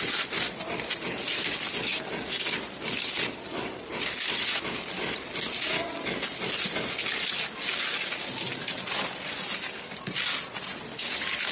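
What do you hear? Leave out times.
Dry, gritty red dirt clods crushed and crumbled by hand, giving irregular crunching and crackling with sharp little snaps as pieces break and loose powder sifts down.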